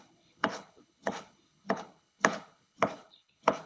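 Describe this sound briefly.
Kitchen knife slicing chicken sausage into pieces on a cutting board.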